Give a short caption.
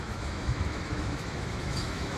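Steady street traffic noise, a rumble with hiss and no distinct single vehicle.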